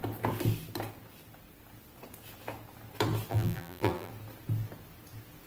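Small clicks and knocks of a spring-loaded desoldering pump and soldering iron being handled and set against a circuit board. They come in a quick cluster near the start and again in a second run around the middle.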